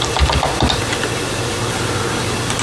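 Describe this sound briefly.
Typing on a computer keyboard in four short bursts of rapid keystrokes with pauses between, over a faint steady low hum.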